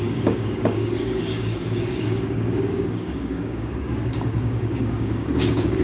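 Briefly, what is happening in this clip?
Fingers mixing rice and curry on a stainless steel plate, with a few small clicks and scrapes against the metal, over a steady low rumble.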